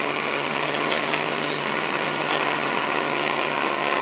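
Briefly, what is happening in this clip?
Interior sound of a 2002 Blue Bird CS transit bus: its Cummins ISC inline-six diesel engine running steadily, heard through the cabin with a steady high whine over it.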